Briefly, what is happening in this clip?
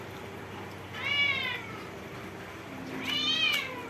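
A cat meowing.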